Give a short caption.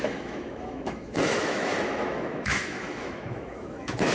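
Aerial fireworks going off.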